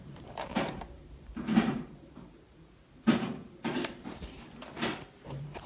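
Footsteps in socks on a wooden floor, stepping onto and off a glass bathroom scale: about five soft thuds and scuffs.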